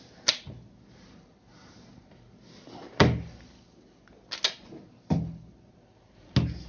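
An RC glider's metal retract landing gear being worked by hand: sharp clicks and clacks of the metal linkage as the wheel is swung up into the folded position and down again. About six separate clicks a second or more apart, the loudest one near the end.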